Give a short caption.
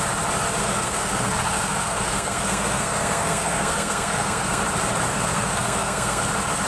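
Motorized corn sheller and the engine driving it, running loudly and steadily while corn cobs are fed into its hopper.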